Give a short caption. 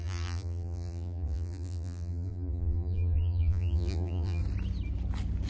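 Footsteps and rustling through brush and leaf litter.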